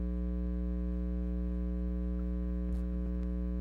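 Steady electrical mains hum from the sound system, a low buzz with a ladder of higher overtones. Two faint clicks come near the end, the microphone being handled as it is picked up.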